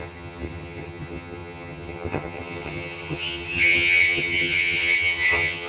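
Passenger train coaches rolling slowly into a station with a low rumble and faint knocks. About three seconds in, a loud high-pitched squeal of several steady tones sets in, the brakes squealing as the train slows to a stop. The squeal cuts off suddenly just before the end.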